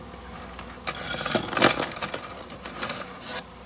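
Metal chain necklaces clinking and jangling as they are picked up and handled, in a few irregular clusters of small metallic clicks.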